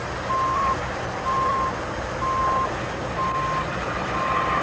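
A vehicle's reversing alarm beeping, one steady high tone about once a second, five beeps in all, over a steady background noise.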